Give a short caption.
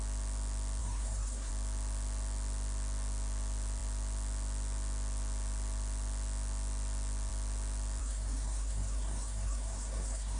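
Steady low electrical mains hum with a constant high hiss, unchanging throughout.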